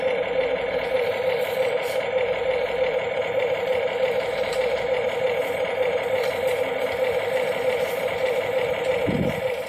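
Electric motor and gearbox of a small RC pickup truck whining steadily as it drives under load, with a brief low thump near the end.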